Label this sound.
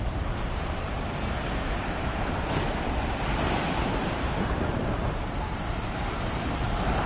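car engine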